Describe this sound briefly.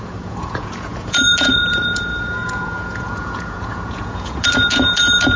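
Tabletop service bell pressed by a small dog's paw.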